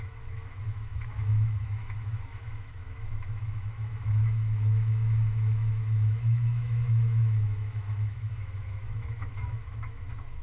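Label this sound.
off-road vehicle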